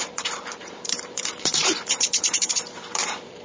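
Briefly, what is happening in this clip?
Light clicks and scrapes of hand tools working on engine parts, scattered.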